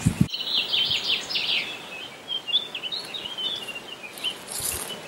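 Songbirds chirping and trilling faintly in short, repeated phrases, with a brief rustle that cuts off sharply about half a second in.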